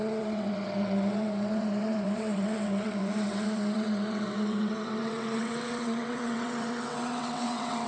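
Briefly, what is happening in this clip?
Diesel pulling truck's engine under full load down the track.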